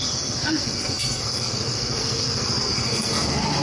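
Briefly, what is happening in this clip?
Insects droning steadily in the trees in a high, even buzz, with a few faint clicks and tinkles.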